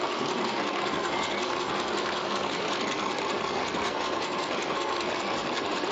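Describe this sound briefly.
Automatic chewing gum machine running steadily: a fast, even mechanical clatter over a constant hum.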